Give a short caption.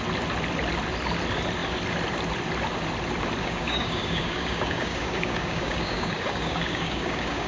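Shallow, rocky forest stream running over stones in a steady, even babble. A few brief, high, falling calls are scattered through it.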